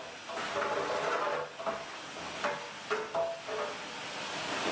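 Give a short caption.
Henry cylinder vacuum cleaner running, its motor and suction making a steady airy hiss.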